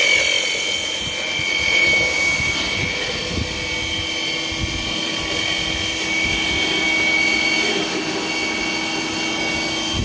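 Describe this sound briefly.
Electric colloid mill grinding peanuts into peanut butter, its motor running with a steady high whine over a hum.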